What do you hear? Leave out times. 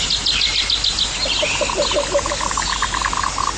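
A nature-sound bed of animal trills and calls.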